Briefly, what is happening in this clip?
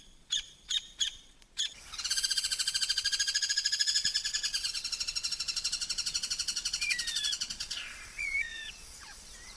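Three bird recordings in succession.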